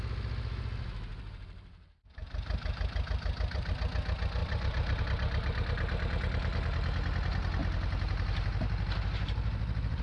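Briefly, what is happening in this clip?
Old tractor engine running under load as it pulls a seed drill, growing louder as it comes closer.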